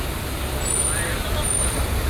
Ciaotou Sugar Refinery, Kaohsiung City - Under the tree
Rest in the park area, Sound from Transit Station, Hot weather